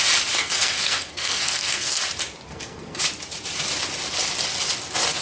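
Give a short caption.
Irregular crinkling and rustling of paper or plastic wrapping being handled and folded, in uneven surges.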